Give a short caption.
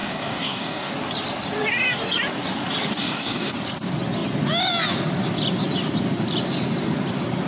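Outdoor nature ambience.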